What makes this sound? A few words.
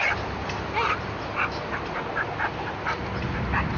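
dog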